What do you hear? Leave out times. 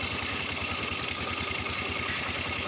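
A 7 hp diesel pump-set engine catching and running steadily just after being started.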